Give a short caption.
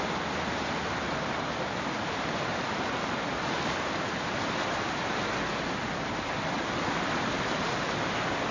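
Ergolz river in flood.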